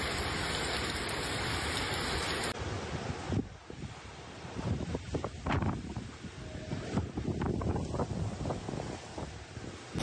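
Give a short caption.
Typhoon wind and rain heard over several short clips: a steady rush of floodwater cascading down outdoor steps.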